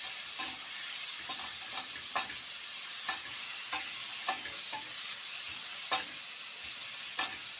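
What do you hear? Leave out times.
Peeled shrimp frying in oil in a stainless steel pan, sizzling steadily as a wooden spatula stirs them.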